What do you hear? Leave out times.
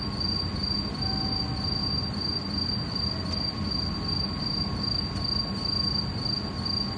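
Crickets chirping in a steady high trill of evenly repeated pulses, with a fainter steady tone and a low hum underneath.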